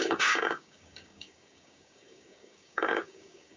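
Handling noise from a compact makeup palette being moved and set aside: a short clatter just after the start, a couple of faint ticks, then a brief, softer noise about two and a half seconds in.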